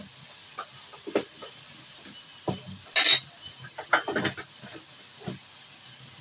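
Mostly quiet, with a few faint clicks and knocks of a steel spoon against a ceramic bowl as salt and black pepper are added to a raw egg. The loudest sound is a short hiss about three seconds in.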